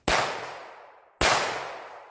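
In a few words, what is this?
pistol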